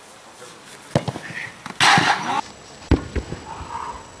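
A football kicked hard from a free kick: a sharp thud about a second in, then a short loud rush of noise, and a second sharp knock about two seconds after the kick.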